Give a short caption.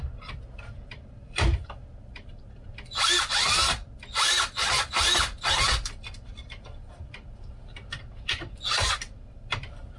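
Cordless drill driving screws into a wooden board.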